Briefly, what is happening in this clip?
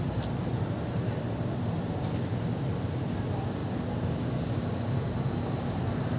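Busy city street ambience: a steady wash of car and motorbike traffic with passers-by talking in the background.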